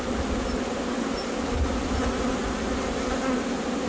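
Honeybees buzzing around a row of hives: the steady hum of many bees flying at the entrances, with a soft low bump about two seconds in.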